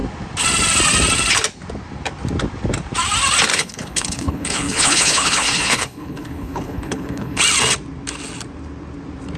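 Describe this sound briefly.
Hands knock and clunk the plastic carburetor and fuel tank back into place on a small Briggs & Stratton mower engine.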